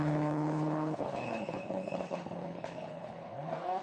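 Subaru Impreza rally car's engine held at high revs as it speeds past. About a second in the steady note drops away, and fainter rising revs follow near the end as it accelerates off up the gears.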